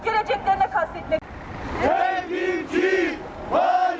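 A woman's voice through a megaphone ends a spoken statement about a second in, then, after a brief pause, a group of protesters starts chanting a slogan in unison with drawn-out syllables.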